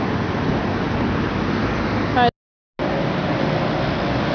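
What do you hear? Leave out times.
City street traffic.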